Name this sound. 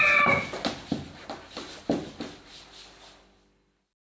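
scream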